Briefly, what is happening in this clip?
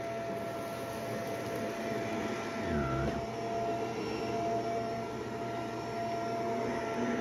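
Shark upright vacuum cleaner running steadily with a constant motor whine as it sucks up scattered pink and purple debris from carpet.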